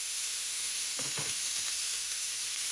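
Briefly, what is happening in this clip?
Diced raw chicken breast sizzling in hot olive oil in a cast iron skillet: a steady frying hiss.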